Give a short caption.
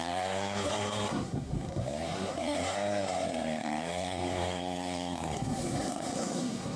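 Propeller engine of an aerobatic airplane running hard as it manoeuvres and passes overhead, its pitch sweeping down and back up several times.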